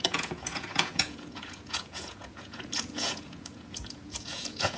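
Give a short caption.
Close-miked eating of spicy noodles and seafood: wet chewing, biting and crunching in irregular short sharp bursts, with a few longer noisy stretches of mouth sounds.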